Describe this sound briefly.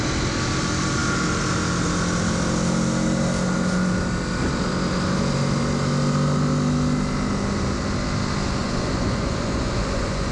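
Kawasaki Z650's parallel-twin engine running under way on a motorcycle, its note shifting up and down a few times with throttle and gear changes, over a steady rush of wind and road noise.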